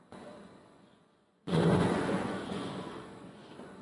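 A long breathy exhale close to the microphone, starting suddenly a little under two seconds in and fading away, after softer breathy noise earlier.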